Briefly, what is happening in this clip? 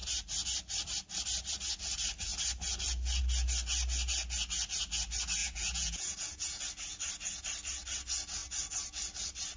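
Hand wet-sanding of a metal press frame, abrasive paper rubbed back and forth in quick scratchy strokes to smooth the hardened metal filler.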